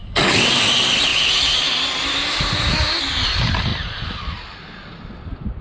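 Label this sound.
RC car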